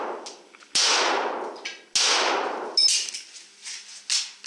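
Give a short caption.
Handgun fired in quick strings of shots in an indoor range, each shot echoing off the walls as it fades. There are about twenty shots in all.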